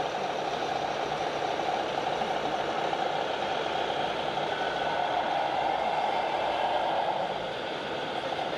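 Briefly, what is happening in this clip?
Radio-controlled scale trucks' sound modules playing diesel truck engine sounds as they crawl in a convoy.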